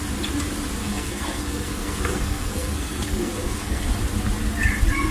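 Broth boiling hard in a wok, a steady bubbling hiss, with a ladle stirring through it about three and a half seconds in.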